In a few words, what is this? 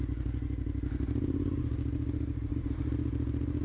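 motorcycle engine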